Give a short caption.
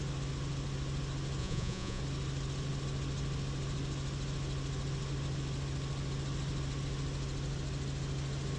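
Helicopter in flight: steady rotor and turbine drone, a strong low hum over an even rushing noise, without change.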